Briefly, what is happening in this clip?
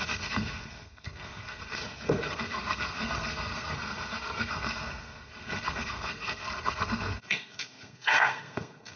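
Hand work on small cast-iron engine parts on a workbench: metal parts knocking and clinking now and then.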